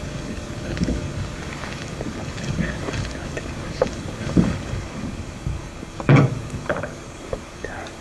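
Sparse clicks, scrapes and knocks from gramophone records and a record player being handled in an improvised performance. One loud, briefly pitched thump comes about six seconds in.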